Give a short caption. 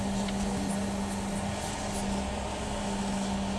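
Inside a BKM 321 trolleybus on the move: a steady electric hum from the vehicle's equipment over an even road and tyre rumble.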